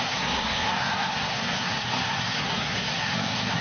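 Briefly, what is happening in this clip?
A B-24 Liberator's Pratt & Whitney R-1830 Twin Wasp radial engine running steadily on a test stand, propeller turning.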